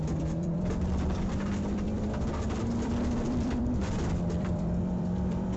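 Rally car engine pulling steadily in gear, its pitch rising slowly, then dropping at a gear change about four seconds in. Loose gravel crackles and pings against the underside of the car throughout.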